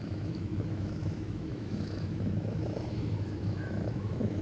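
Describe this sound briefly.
A 20-year-old cat purring steadily as it is stroked on the head.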